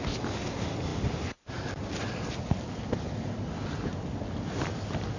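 Handling noise of a camping hammock: the fabric and mosquito net rustle as they are moved and sat into, with scattered footsteps on leaf litter, over a steady hiss of wind. The sound cuts out for a moment a little under one and a half seconds in.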